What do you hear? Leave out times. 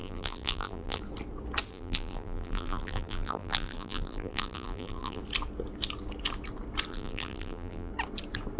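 Eating sea snails cooked in chili oil: biting and chewing mixed with frequent sharp clicks and crunches as the shells are pried apart by hand.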